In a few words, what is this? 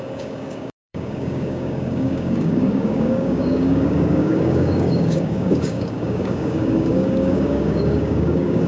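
bus engine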